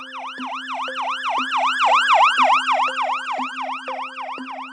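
Ambulance siren in a fast yelp, its pitch sweeping up and down about four times a second, growing louder to a peak in the middle and then fading as it passes.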